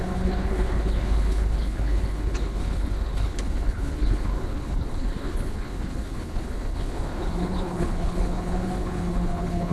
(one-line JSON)
{"title": "Chevaline, France - Paysage de Chevaline", "date": "2022-08-16 17:40:00", "description": "Depuis la cabane n°3 Pré du trot au dessus de Chevaline. Festival des cabanes 2022. Interprétation improvisée en tant que xylophone. Non comprise dans ce son.", "latitude": "45.76", "longitude": "6.22", "altitude": "602", "timezone": "Europe/Paris"}